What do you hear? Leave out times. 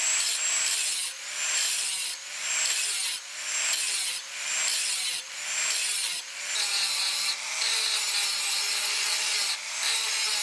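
Handheld angle grinder with an abrasive disc grinding a bearing-steel knife blade.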